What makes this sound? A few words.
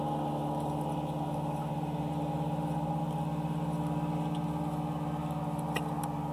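boat engine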